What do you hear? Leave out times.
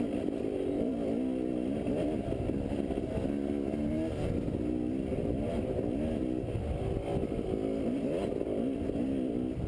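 Dirt bike engine running under way, its revs rising and falling with the throttle.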